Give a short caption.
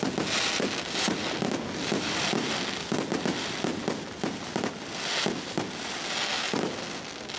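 Aerial fireworks bursting overhead.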